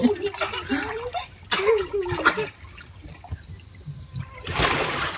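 Shallow water sloshing and splashing in an inflatable paddling pool as a child pushes a large ball through it, with a burst of splashing near the end. A child's wordless voice is heard in the first couple of seconds.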